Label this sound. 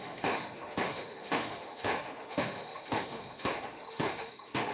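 hammer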